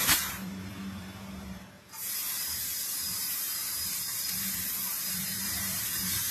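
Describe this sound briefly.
CNC fiber laser tube cutter cutting 1 mm stainless steel pipe: a steady loud hiss from the cutting head that stops briefly several times between cuts, over a low machine hum.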